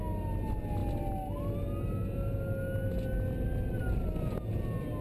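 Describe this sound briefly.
Emergency vehicle sirens wailing while driving, over the rumble of the vehicle's engine and road noise. One siren rises and falls in slow cycles.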